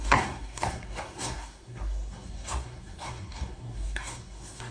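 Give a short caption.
Kitchen knife roughly chopping fresh parsley on a wooden cutting board: a string of irregular chops.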